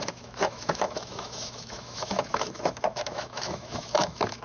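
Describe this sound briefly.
Irregular clicks, clunks and rattles of hand tools and plastic engine-bay trim being worked loose, as the cowl cover is taken off a BMW N54 engine bay. A steady low hum runs underneath.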